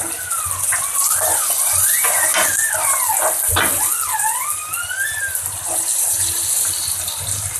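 Egg curry sizzling in a nonstick frying pan while a slotted steel spatula scrapes through it, cutting it into pieces, with a sharp clink of the spatula on the pan about two and a half seconds in and another about a second later.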